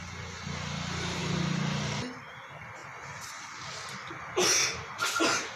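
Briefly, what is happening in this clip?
Metal parts of a motorcycle disc-brake caliper and its pad spring clip being handled.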